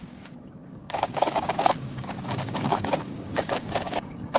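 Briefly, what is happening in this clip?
Pencil lead scratching across sketchbook paper in rapid, dense strokes while a drawing is sketched, broken by a few short silences.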